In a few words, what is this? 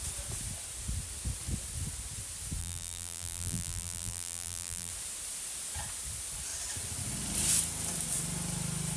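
motorbike engine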